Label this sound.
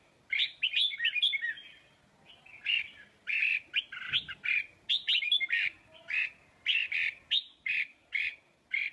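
songbird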